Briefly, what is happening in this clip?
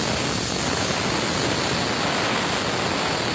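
CNC plasma torch cutting through 30 mm steel plate: a loud, steady rushing hiss of the arc and its air jet.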